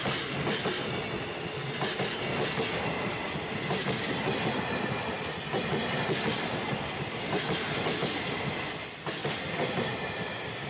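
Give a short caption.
Loaded Koki container flatcars of a freight train rolling past at close range as the train pulls out, their wheels clattering over the rail joints.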